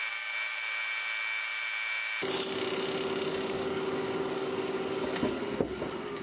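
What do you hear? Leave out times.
A wood lathe spins up with a rising hum, and a bowl gouge cuts into a spinning, unopened pine cone, hollowing its inside.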